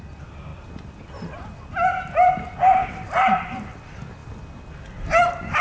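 Dog yapping in short, high-pitched barks: a run of about four about two seconds in, then three more near the end.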